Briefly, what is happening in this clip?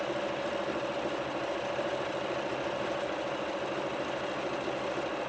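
Bernina 1230 sewing machine running steadily as it sews decorative stitches.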